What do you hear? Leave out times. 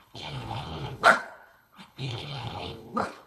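Husky puppy play-growling and barking.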